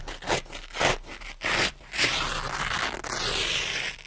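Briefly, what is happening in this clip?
Velcro (hook-and-loop) strips being ripped apart, a series of crisp tearing rips.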